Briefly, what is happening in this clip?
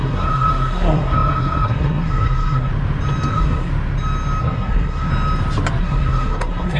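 Loud backup alarm of a heavy truck beeping in a steady repeating pattern as the truck reverses, over the low rumble of its running engine.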